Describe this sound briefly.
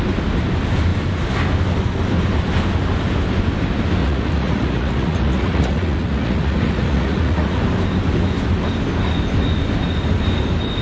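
Freight cars of a long Union Pacific manifest train rolling past downgrade: a loud, steady rumble of steel wheels on rail with a few clicks.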